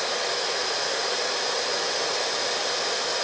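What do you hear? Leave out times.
Two hair dryers blowing at once, one on full and one on a low setting: a loud, steady rush of air.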